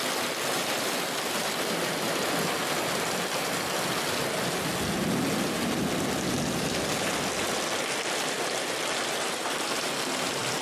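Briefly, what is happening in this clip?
Heavy rain falling steadily in a thunderstorm.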